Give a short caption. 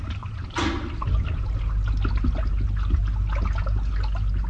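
Water trickling as it drains through a pipe over a steady low pump hum.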